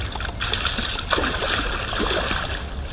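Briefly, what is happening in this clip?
Hooked carp splashing and sloshing at the surface close to the bank as it is played on a float rod.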